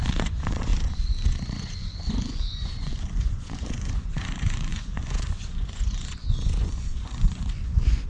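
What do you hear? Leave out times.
Stray cat purring steadily close to the microphone as it is stroked, with brief rubbing noises from the hand and fur. Its contented state shows: it leans into the hand with its eyes closed.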